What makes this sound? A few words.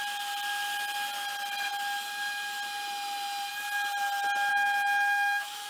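welder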